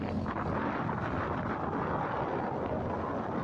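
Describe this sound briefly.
Wind rushing over the microphone of a moving motorcycle, mixed with engine and road noise, steady and without breaks.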